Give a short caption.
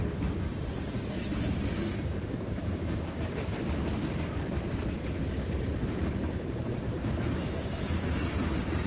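Freight cars of a CN train rolling past: a steady, loud rumble and clatter of steel wheels on rail, with short high wheel squeals now and then as the cars head into a curve.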